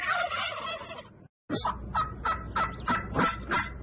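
Domestic turkey toms gobbling: a dense rattling gobble in the first second, a moment of total silence, then a quick run of repeated gobble notes, about three a second.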